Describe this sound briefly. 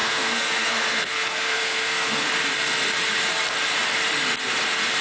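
Large vacuum forming machine running, with the formed plastic sheet still clamped over the mould: a loud, steady rush of air with a constant hum.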